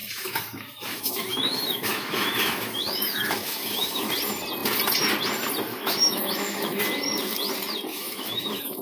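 Eicher diesel engine being turned over by hand crank, a squeak rising and falling in pitch repeating about twice a second with each turn, from about a second in until near the end.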